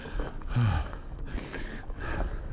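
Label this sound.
breathing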